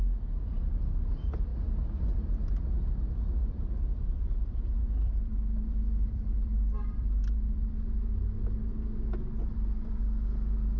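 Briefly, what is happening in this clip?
Car driving along a town street: a steady low engine and road rumble with a constant hum, and a few brief faint clicks.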